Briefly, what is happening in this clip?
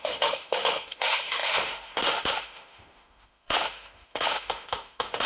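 Pistol shots fired in quick strings, often in close pairs, with short pauses between strings as the shooter moves through an IPSC stage.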